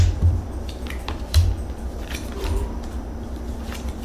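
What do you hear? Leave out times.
Fortune-telling cards being dealt one by one onto a cloth-covered table.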